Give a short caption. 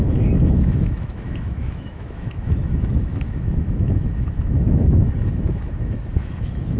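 Wind buffeting the microphone.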